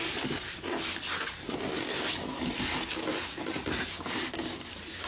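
Cardboard box flaps and inner cardboard packing handled by hand: cardboard rubbing and scraping against cardboard, with a few sharp knocks.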